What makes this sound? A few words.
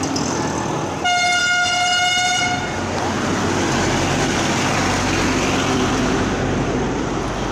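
car horn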